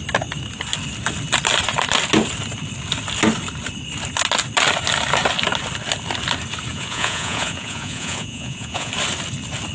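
Crunching and crackling as frozen side dishes straight from the freezer are handled, with irregular sharp cracks that are thickest in the first five seconds and thin out after that.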